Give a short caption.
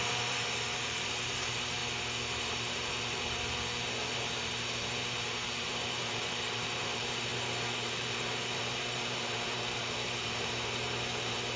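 TIG welding arc on cast iron with a high-nickel filler rod, a steady buzzing hiss with an even hum underneath.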